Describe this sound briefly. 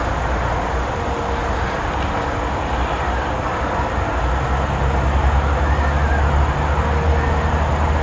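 Several American crows cawing repeatedly while mobbing a red-tailed hawk.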